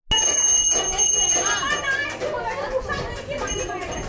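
A small bell rings with a high, steady ring for the first two seconds, then dies away and sounds again briefly near the end, over women's voices talking.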